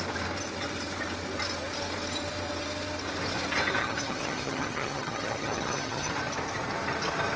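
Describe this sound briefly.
Komatsu PC200 hydraulic excavator running, its diesel engine a steady drone with scattered metallic clanks and rattles throughout.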